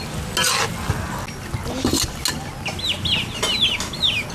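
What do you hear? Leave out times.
Sliced sweet peppers hitting a hot wok.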